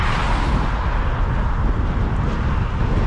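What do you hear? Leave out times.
Wind buffeting a bike-mounted action camera's microphone while riding on a wet road, a steady low rumble.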